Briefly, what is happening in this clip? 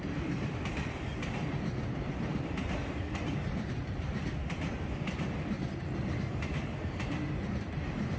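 Autorack cars of a freight train rolling past: a steady rumble of steel wheels on the rails, with repeated clicking as the wheels run over rail joints.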